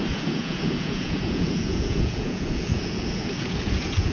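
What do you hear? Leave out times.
Portable gas camping stove.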